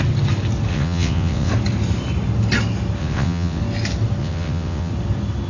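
Small dog moving about on a wooden board: scattered light clicks and rustles over a low steady background hum.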